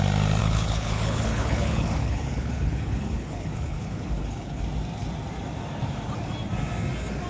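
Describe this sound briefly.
A convoy of buses and trucks driving past close by, engines running.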